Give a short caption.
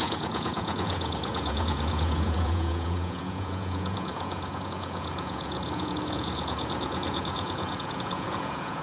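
Tool-post grinder's abrasive wheel grinding a steel crankshaft journal turning in a lathe: a steady, high-pitched squealing whine.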